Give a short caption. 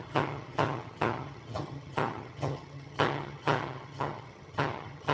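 Knife slicing a cucumber on a cutting board, each stroke a sharp knock of the blade on the board. Two knocks, a pause.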